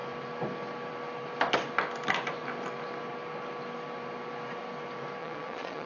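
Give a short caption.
Tin snips cutting through liquid-tight flexible conduit.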